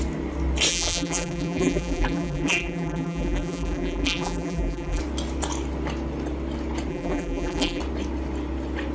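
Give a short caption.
Close-up chewing and biting of grilled pork sausage (nem nướng), with wet mouth sounds and scattered sharp clicks.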